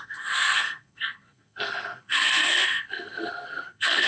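A woman breathing heavily in three ragged, audible breaths, the one about two seconds in the longest and loudest: acted panic breathing.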